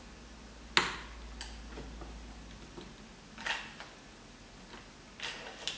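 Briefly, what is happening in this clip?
Chopsticks knocking and scraping against a wok while stir-fried lobster is pushed out onto a plate: half a dozen scattered clicks and clinks.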